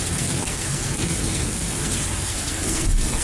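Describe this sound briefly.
Heavy rain falling steadily, a dense even hiss, with occasional short low thumps scattered through it.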